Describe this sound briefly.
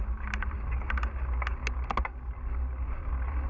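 Steady wind and motion rumble on a GoPro action camera during a mountain-bike ride.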